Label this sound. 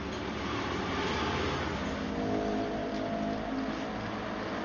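vehicle engine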